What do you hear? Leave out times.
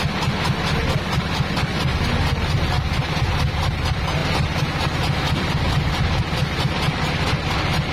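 Band sawmill's drive engine idling steadily with a fast, even chugging pulse, the mill running without cutting.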